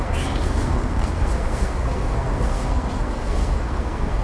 new jewish cemetary
flies in the trees of the cemetary Olšany. Not far from the grave of franz Kafka
8 June 2011, ~12:00